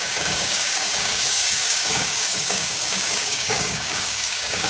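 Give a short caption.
Shredded chicken sizzling in hot oil in a nonstick pan while a spatula stirs and scrapes it through the garlic and onions.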